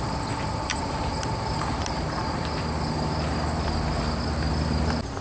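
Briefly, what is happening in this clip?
Insects chirping in a steady, high, pulsing drone.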